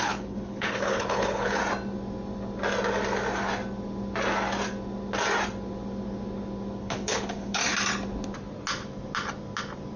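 Kitchen knife scraping across a glass cutting board as chopped hard-boiled egg is pushed into a glass bowl. In the last few seconds the knife chops egg on the glass board in sharp knocks, about two a second.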